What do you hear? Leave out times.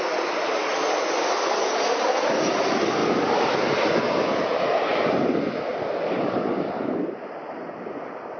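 Jet engines of a Boeing 737 airliner passing low overhead on final approach: a loud, steady jet whoosh with a sweeping, phasing tone as it goes over.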